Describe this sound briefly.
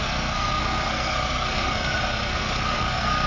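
Portable generator's small engine running steadily just after starting.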